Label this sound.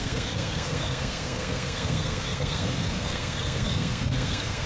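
thunderstorm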